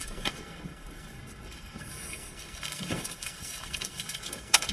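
Wind buffeting the microphone over water lapping against a small boat's hull, with a few sharp knocks, the loudest near the end.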